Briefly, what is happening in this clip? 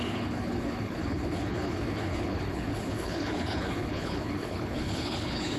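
MTR M-train electric multiple unit running through a tunnel, heard from inside the car: a steady low rumble of wheels on rail under a motor tone.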